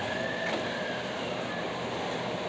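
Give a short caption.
Steady loud machinery running, with a constant high tone, occasional short squeals and sliding whines, and a few sharp clicks or knocks.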